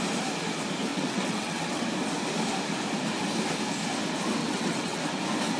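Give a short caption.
Freight train of hopper wagons passing at speed.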